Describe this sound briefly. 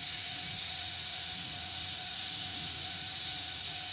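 Steam locomotive pulling away, hissing as it vents steam. The hiss starts suddenly and swells and eases several times.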